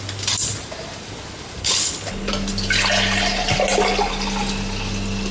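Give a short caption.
Pinches of salt sprinkled into a frying pan.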